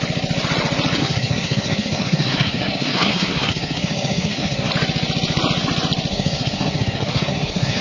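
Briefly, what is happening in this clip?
Small engine running steadily at a constant speed, starting abruptly and holding an even level throughout.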